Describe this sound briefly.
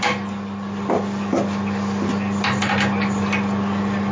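Irregular metallic clanks and clicks from fitting a jawed scroll chuck onto a wood lathe's headstock spindle and tightening its jaws on a log with the chuck key, over a steady low hum.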